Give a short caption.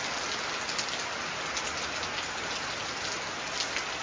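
Heavy rain falling steadily, a dense even hiss with the sharp taps of single drops hitting nearby surfaces.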